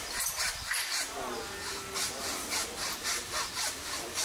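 Footsteps crunching on a path in a steady walking rhythm, about two and a half steps a second.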